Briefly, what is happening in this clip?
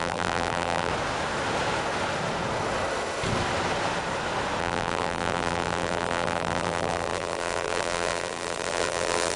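Homemade gas turbine running.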